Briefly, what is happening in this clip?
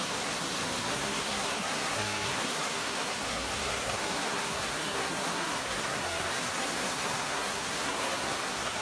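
Small, shallow mountain creek running over rocks: a steady rush of water.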